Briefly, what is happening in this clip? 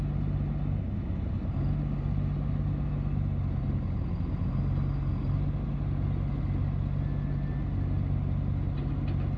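Komatsu WA470 wheel loader's diesel engine idling steadily, its note shifting slightly in pitch a few times.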